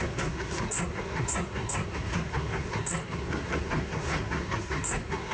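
Case 150 steam traction engine's exhaust barking in quick, even beats, about six or seven a second, with steam hiss, as the engine works under heavy load on a prony brake.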